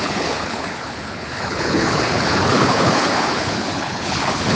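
Small waves washing in over a shallow sandy beach, swelling about two seconds in and again near the end, with wind buffeting the microphone.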